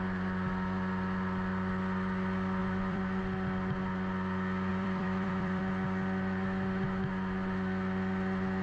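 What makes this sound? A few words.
ATV engine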